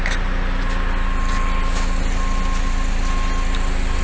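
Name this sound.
motor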